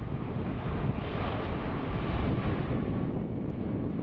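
Boeing 747-400 freighter's jet engines on landing approach: a steady jet noise that swells and brightens about a second in, holds, then eases off toward the end.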